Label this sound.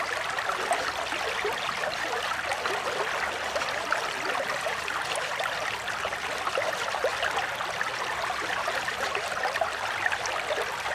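stream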